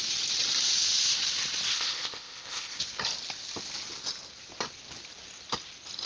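A hand hoe digging into dry, crumbly soil: a dry rustling scrape of loose earth, then a few sharp knocks as the blade strikes the ground.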